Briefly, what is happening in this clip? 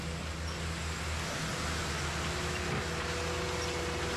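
ASV RT-120 Forestry tracked skid steer running its forestry mulcher: a steady diesel engine drone under a high, held whine from the spinning mulcher head and hydraulics, which wavers a little now and then.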